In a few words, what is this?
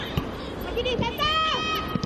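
players' voices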